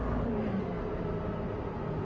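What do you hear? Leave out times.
MCW Metrobus double-decker on the move, heard from inside the passenger saloon: the engine runs with a steady whine from the driveline.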